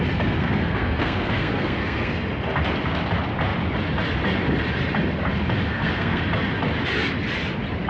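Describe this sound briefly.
Freight cars of a passing Ferromex train rolling by close at hand: a steady, loud rumble of steel wheels on the rails with the clickety-clack of wheels passing over rail joints.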